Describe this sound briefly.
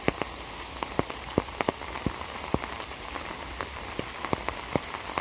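Steady rain: a constant hiss of falling rain with many sharp, irregular taps of heavier drops.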